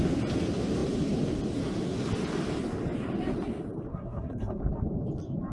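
Wind buffeting the microphone in a steady rumble, with the wash of breaking surf behind it; the hiss of the surf fades about two thirds of the way through.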